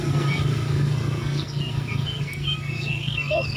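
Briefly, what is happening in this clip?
Birds calling over a steady low hum.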